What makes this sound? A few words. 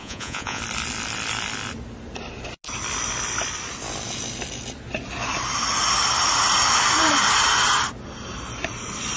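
snake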